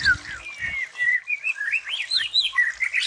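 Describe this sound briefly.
White-rumped shama nestlings begging with a busy stream of short, high squeaky chirps, rising in bursts as they gape for food.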